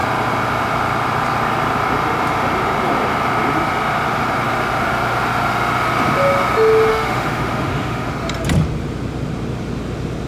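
Steady hum and whine of a subway train standing at the platform with its doors open. A short two-note falling tone sounds about six seconds in, and a single knock about eight seconds in.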